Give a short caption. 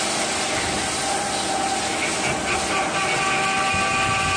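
CNC lathe turning a metal part, its spindle and cut giving a steady whine of several held tones over a hiss as long stringy chips peel off.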